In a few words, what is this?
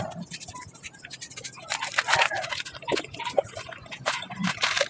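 paintbrush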